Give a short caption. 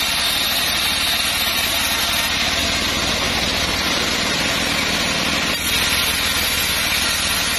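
Homemade bandsaw mill running steadily while a board is fed through the blade and ripped.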